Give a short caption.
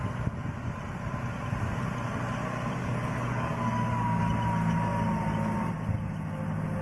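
An engine running steadily at a low, even pitch.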